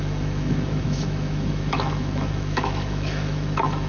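Tennis rackets striking the ball during a rally: a sharp pop about two seconds in, a quick double knock a second later, and the loudest strike near the end, over a steady low broadcast hum.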